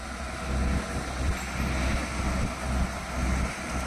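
Mahindra Arjun 555 tractor's diesel engine pulling a loaded trailer up a slope: a steady low rumble.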